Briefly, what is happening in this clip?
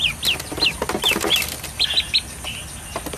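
Ducklings peeping: many short, high chirps coming in little clusters, with a few sharp knocks among them.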